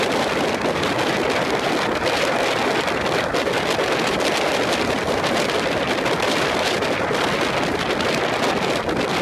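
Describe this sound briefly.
Steady rush of wind on the microphone over the running and road noise of a 2013 Porsche Boxster driving at speed.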